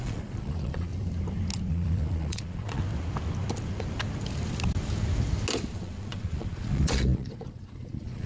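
Screwdriver prying at the plastic light lens in a Ford Super Duty tow mirror: a series of sharp clicks and taps against the housing, the two loudest in the second half, over a steady low rumble of wind on the microphone.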